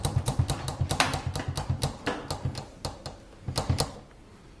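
A rapid run of sharp mechanical clicks, about six a second, over a low hum that fades in the first second; the clicks then thin out to scattered ones and stop about four seconds in.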